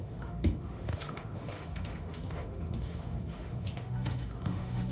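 Close-up eating sounds: chewing with many small wet mouth clicks, and a single knock just under a second in.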